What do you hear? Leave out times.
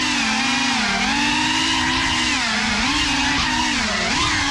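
FPV racing quadcopter's brushless motors and propellers whining steadily.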